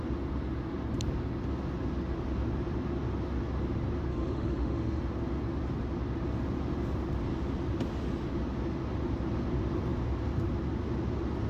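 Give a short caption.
Car cabin noise while driving at highway speed: a steady low rumble of tyres on the road and the engine, heard from inside the car.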